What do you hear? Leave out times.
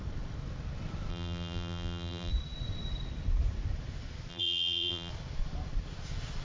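Single-cylinder motorcycle engine running at low speed in traffic, with road noise.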